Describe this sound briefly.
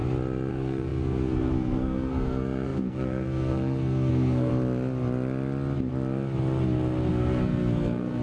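Small motorcycle engine running under way.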